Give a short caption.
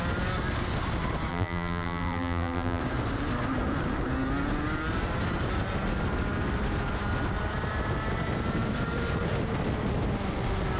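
Rotax Max 125 cc single-cylinder two-stroke kart engine running hard on a lap, its pitch climbing on each straight and dropping off into the corners, over and over.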